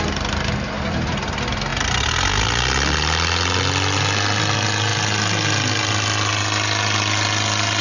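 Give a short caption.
Tractor engine sound, likely dubbed over toy tractor footage.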